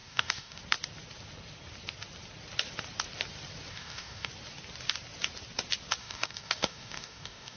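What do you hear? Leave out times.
Firewood burning in a fireplace, crackling and popping: sharp snaps at irregular intervals, sometimes several in quick succession, over a low steady rumble of the flames.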